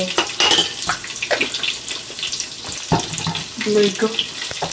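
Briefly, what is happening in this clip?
A metal spoon clinking against a ceramic bowl and glass jar, and containers knocked down on a countertop as sauces are mixed.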